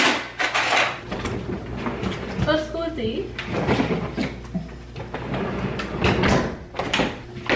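A ceramic bowl set down on a stone kitchen countertop with a few sharp knocks, then a refrigerator opened and rummaged in, and a door shut with a thud about six and a half seconds in.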